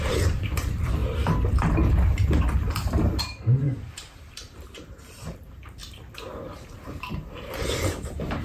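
Two people eating: wet slurping and chewing of mouthfuls, with spoons and chopsticks clicking against bowls.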